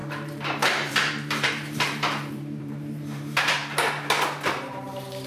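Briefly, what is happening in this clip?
Blows knocking against the wooden boards and pallets of a sculpture being smashed apart: sharp knocks in quick runs of two to four, over a steady low humming tone.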